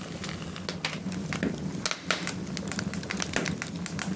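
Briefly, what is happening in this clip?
Fire crackling: irregular sharp pops and snaps of varying loudness over a steady low rumble.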